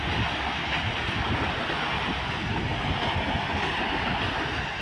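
Wind blowing across the microphone, a steady rough rumble, over the wash of small waves breaking on a sandy beach.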